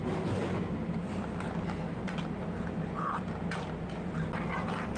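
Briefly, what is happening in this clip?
Metal ladle stirring thick gravy with chicken pieces in an aluminium pan, scraping and clicking against the pan over and over, with a few short squeaky scrapes, over a steady low hum.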